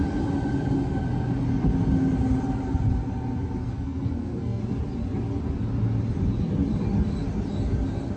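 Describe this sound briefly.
Sydney Trains Tangara electric train pulling into the station.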